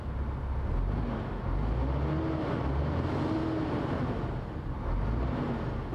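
Diesel engine of a new MAN TGX truck, freshly started and running with a steady low rumble.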